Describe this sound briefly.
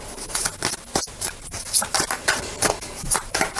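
Tarot cards being shuffled by hand.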